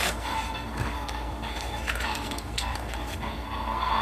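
Light clicks and crinkling from a Hot Wheels plastic blister pack and cardboard card being handled as a die-cast car is taken out of it, with a soft rustle near the end.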